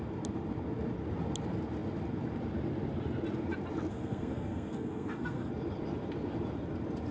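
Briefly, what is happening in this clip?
Steady cabin noise of a Ryanair Boeing 737-800 climbing after takeoff: the low, even rush of the jet engines and airflow heard from inside the cabin, with a few faint clicks.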